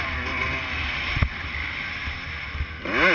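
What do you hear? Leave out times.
Dirt bike engine revving up and easing off in repeated surges as the bike is ridden hard around a motocross track, with a low wind rumble on the mounted camera's microphone. Three sharp knocks come through from bumps or landings.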